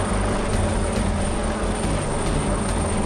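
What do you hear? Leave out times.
Helicopter hovering close by: the steady, fast beat of the main rotor over engine noise, with a thin, steady high whine.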